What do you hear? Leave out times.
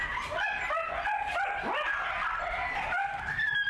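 Several dogs yapping and barking in quick, overlapping short calls.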